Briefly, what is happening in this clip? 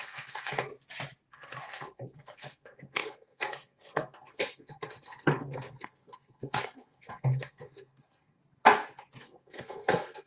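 Hockey card box and foil card packs being handled and opened: a run of short crinkles, taps and rustles.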